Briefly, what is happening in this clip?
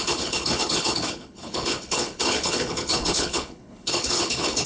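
Pepitas (pumpkin seeds) popping and crackling as they toast in a pan, a dense crackle that sounds like a campfire.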